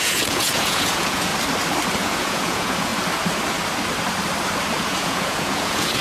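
Brief rustling of a cotton work glove against plant stems as a snail is picked off, during the first moment, then a steady faint outdoor hiss with a little more rustling near the end.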